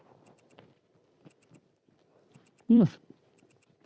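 Two people eating herring sandwiches in soft bread rolls: faint chewing and small mouth noises, with one appreciative hummed "mm" about three seconds in.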